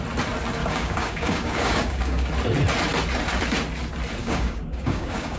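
Plastic mailer bag and plastic-wrapped clothing crinkling and rustling as the package is torn open and the contents pulled out, in irregular bursts, loudest about two seconds in.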